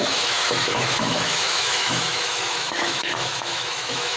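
Chopped onions sizzling in hot oil in a kadhai, stirred with a spatula that scrapes and taps against the pan now and then. The onions are being fried towards golden.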